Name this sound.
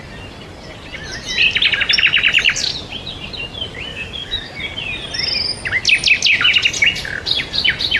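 bird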